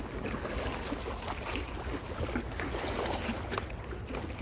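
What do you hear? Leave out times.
Wind rumbling on the microphone over sea water washing against breakwater rocks, with a few light knocks.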